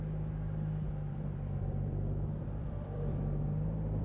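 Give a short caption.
Wheel loader's diesel engine running steadily at working speed, a constant low hum with noise from the machine working over it.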